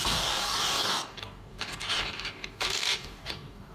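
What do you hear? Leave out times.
Cordless drill driving screws into a particleboard panel.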